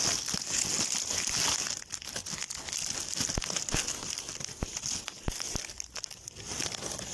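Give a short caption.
Dry fallen leaves rustling and crackling right at the microphone as the phone is handled and set down among them.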